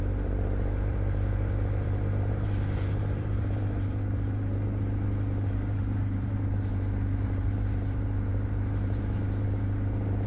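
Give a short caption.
Bus engine running steadily at cruising speed, heard inside the passenger saloon as a loud, even low drone.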